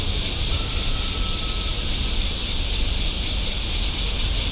義民路二段380巷57弄, Xinpu Township - High-speed railway train
Cicada, traffic sound, birds sound, High - speed railway tunnel, High-speed railway train passing through
Hsinchu County, Taiwan